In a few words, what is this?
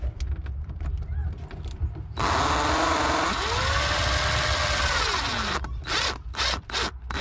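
power drill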